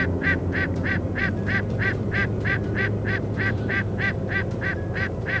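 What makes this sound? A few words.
waterfowl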